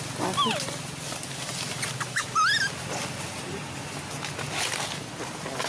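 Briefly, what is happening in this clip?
Baby macaque crying in short high calls.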